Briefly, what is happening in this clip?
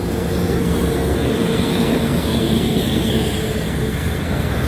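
A motor vehicle engine running steadily, a low rumble with a steady hum, amid road traffic noise.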